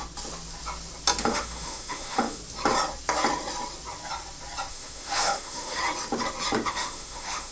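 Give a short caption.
Metal ladle scraping and knocking against a nonstick wok in irregular strokes as minced shallots and garlic are stir-fried over low heat, with a faint sizzle underneath as they fry dry.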